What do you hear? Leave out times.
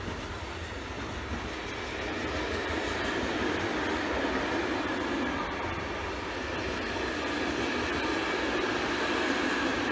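Freight train of pocket wagons loaded with truck semi-trailers rolling past, a steady loud rumble of wheels on rail.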